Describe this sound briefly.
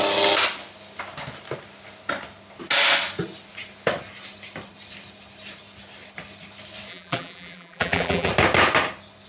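Stand mixer motor running.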